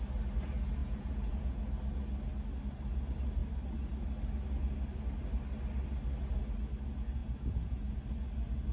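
Steady low engine rumble with an even hum, without change.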